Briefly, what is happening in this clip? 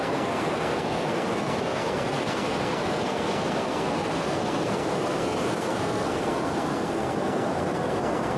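Ocean surf breaking and washing up a sandy beach: a steady, unbroken rush of waves.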